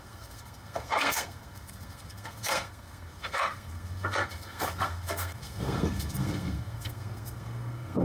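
Handling sounds of food preparation on a table: several sharp clicks and knocks in the first half and a single dull thump near the end as filled onion rings are pressed and set down on a wooden cutting board. A faint low hum runs under the second half.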